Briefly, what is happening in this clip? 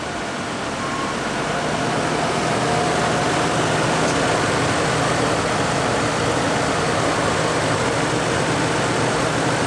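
Toyota 80 Series LandCruiser's petrol straight-six idling steadily just after a fresh oil change, run until the oil pressure light goes out.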